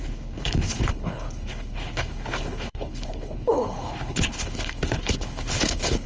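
Footsteps and scattered clicks and knocks of movement over a steady low hum. About three and a half seconds in comes a short tone that falls in pitch.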